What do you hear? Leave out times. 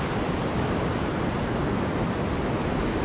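Rushing whitewater of class 3/4 river rapids, heard from a kayak running through them.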